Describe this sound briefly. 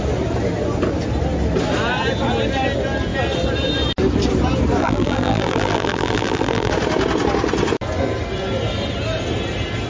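Busy open-air vegetable market: several people talking over a steady low rumble of traffic.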